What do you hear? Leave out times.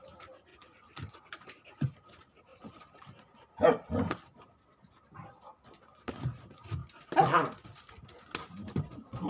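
Tibetan mastiff puppies barking and yelping.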